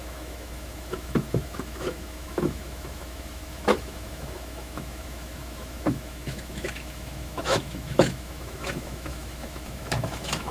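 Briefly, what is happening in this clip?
Hands handling and opening sealed Topps Triple Threads card boxes: scattered soft taps, clicks and crinkles of cardboard and plastic shrink wrap being picked at and torn.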